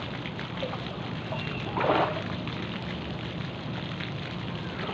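Swimming-pool water lapping and sloshing around a swimmer, with faint distant voices and a brief louder noise about two seconds in.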